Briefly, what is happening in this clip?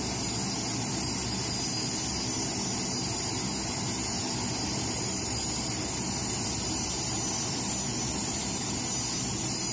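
BAE Hawk jet's turbofan engine running steadily: a constant high whine over a low rumble, without rising or falling.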